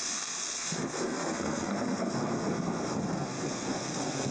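Heavy rain mixed with hail pouring down; about a second in, a long, crackling rumble of thunder begins and goes on over the rain.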